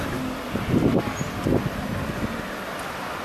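Urban street ambience: a steady low hum of distant traffic, with two brief louder low sounds about a half and one and a half seconds in.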